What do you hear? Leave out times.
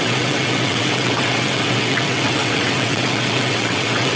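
Steady hiss of a pot of red lentils simmering on the stove over a low hum, with a few faint taps of a masher against the pot as the cooked lentils are mashed.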